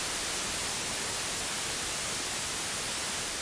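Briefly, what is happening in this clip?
Television static.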